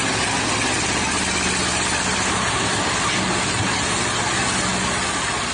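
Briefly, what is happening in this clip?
HMT 1811 18 hp tractor's diesel engine running steadily.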